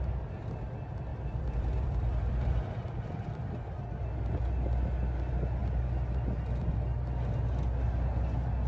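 Steady low engine rumble and road noise inside a vehicle's cab while driving on a highway.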